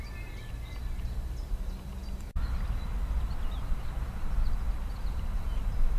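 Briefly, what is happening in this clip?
Small birds chirping and singing over a steady low rumble.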